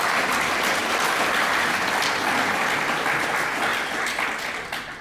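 An audience applauding: a steady patter of many hands clapping, tapering off near the end.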